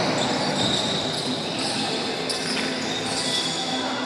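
Din of a basketball game in a large echoing gym: players running on the hard court and a basketball bouncing.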